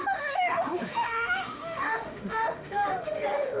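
A small child's high voice singing without clear words, in held, wavering notes.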